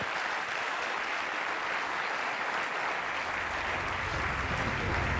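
A large audience applauding steadily, with the clapping cutting off near the end.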